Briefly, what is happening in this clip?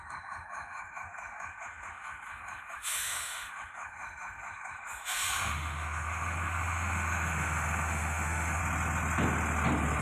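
Heavy diesel tractor unit's engine running with a deep, loud drone.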